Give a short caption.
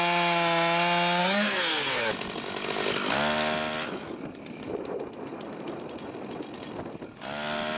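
Chainsaw cutting through a log at full throttle.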